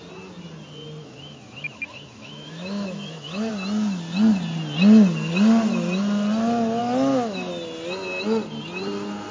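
RC aerobatic plane's motor and propeller, its pitch swinging up and down in quick swells about twice a second as the throttle is pumped to hold a low nose-up hover, louder in the middle. Two sharp ticks about two seconds in.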